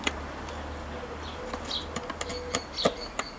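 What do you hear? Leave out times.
A blade cutting a ramp into a green twig whistle, shaping the wind cutter, with a series of sharp irregular clicks as it bites into the wood.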